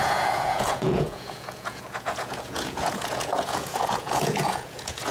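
Hand tools scraping and knocking at broken ceramic tile and backer-board debris on a shower floor: a long scrape, one sharp knock about a second in, then a run of small clicks and scrapes.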